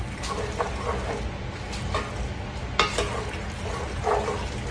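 A spoon stirring pasta, ground beef and tomato sauce in a cast-iron skillet, scraping along the pan in irregular strokes.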